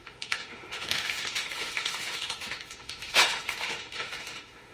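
Plastic wrapper of a small packaged marzipan stollen being pulled and torn open by hand: a run of crinkling crackles with one sharp, louder rip about three and a half seconds in.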